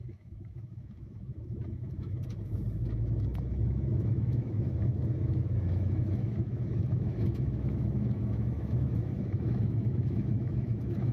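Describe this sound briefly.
A vehicle driving along a dirt airstrip.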